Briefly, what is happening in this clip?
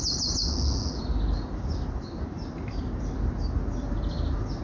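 Small garden songbirds singing.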